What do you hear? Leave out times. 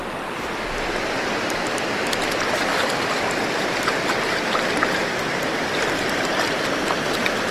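Steady rush of river water flowing over rocks.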